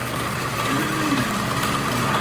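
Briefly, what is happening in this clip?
1920s Westinghouse Rotoaire ceiling fan running, its head slowly turning around on the mount: a steady motor hum with a constant higher whine above it.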